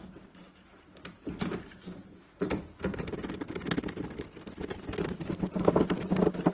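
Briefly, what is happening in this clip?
An 8 mm socket on an extension bar being worked on a bolt inside a tumble dryer: scattered small metallic clicks and clinks of the tool against the bolt and pulley bracket, with some rubbing and scraping, as the bolt holding the idler pulley is undone.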